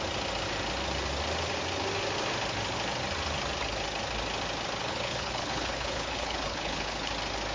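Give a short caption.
An engine running steadily at idle.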